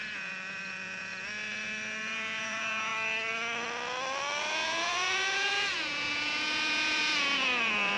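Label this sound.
nitro RC engine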